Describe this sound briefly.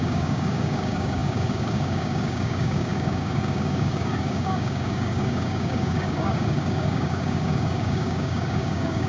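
Old truck engine idling steadily: a low, even rumble with no revving.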